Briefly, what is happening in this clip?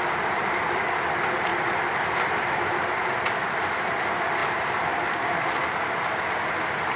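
Wood fire crackling in a fire stand, with scattered sharp pops, over a steady rushing background noise.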